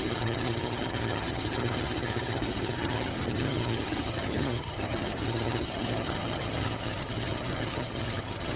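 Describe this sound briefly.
Triumph Trident T160's 750 cc three-cylinder engine running cold just after starting, held on a little throttle to warm up because it won't tick over well when cold.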